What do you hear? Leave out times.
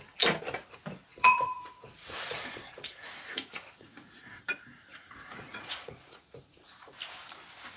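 Eating sounds at a meal.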